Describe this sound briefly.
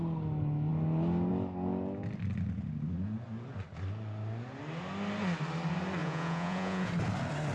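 Rally car engines revving hard in turn as several cars drive fast over a loose gravel stage: the BMW M3 E36 and a Mitsubishi Lancer Evo. The revs repeatedly climb and drop with gear changes and lifts off the throttle, and tyres scrabble on the gravel.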